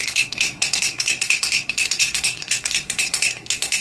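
A CoverFX Illuminating Setting Spray bottle shaken hard by hand, giving a fast, even rattle of about eight knocks a second. The shaking mixes the illuminating spray before use.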